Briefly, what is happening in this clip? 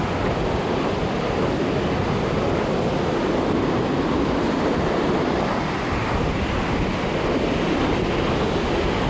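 Ocean surf washing onto the beach in a steady rush, with wind buffeting the microphone.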